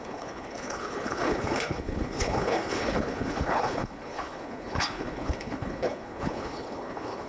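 A stirred cocktail poured from a metal mixing glass into a glass tumbler over ice, followed by clatter of tools and glassware on a steel bar top. Then a wooden-handled tool knocks sharply on a block of ice, twice in the second half.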